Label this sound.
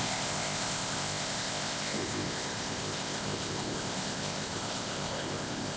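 mower engine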